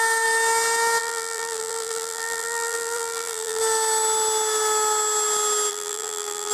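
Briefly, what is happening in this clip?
Small handheld rotary tool running with a steady high whine as its bit drills out a hard metal rivet on a die-cast toy car's base.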